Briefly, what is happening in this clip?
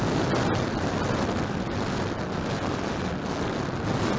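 A radio-controlled model airplane's motor and propeller running in flight, heard from on board with heavy wind noise on the microphone.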